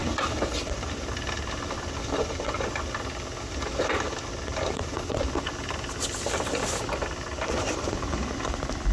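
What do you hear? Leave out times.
Irregular soft taps, clicks and scuffles of a kitten moving about and pawing in a wire crate, with a few sharper clicks scattered through.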